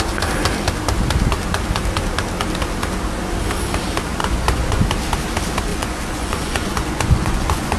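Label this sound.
sponge dabbing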